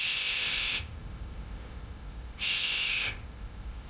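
A person shushing, 'shh', twice: a long one lasting about a second, then a shorter one a couple of seconds later.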